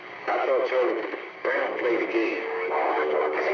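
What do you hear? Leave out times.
Galaxy CB radio receiving voices from distant stations on channel 28 through a steady hiss of static, the voices narrow and hard to make out.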